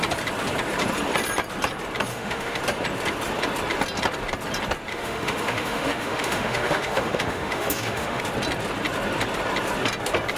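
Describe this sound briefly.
Steam locomotive Spreewald running, heard close to its driving wheels and motion: a steady clatter of the running gear and rails, with frequent sharp clicks and knocks.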